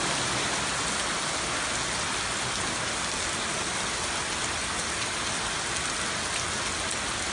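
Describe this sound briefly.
Heavy rain pouring steadily onto a flooded street, a constant hiss.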